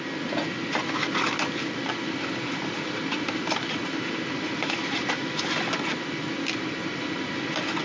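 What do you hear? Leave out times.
Portable gas camp stove burner running steadily under a pot of water for tea, a low rushing flame noise.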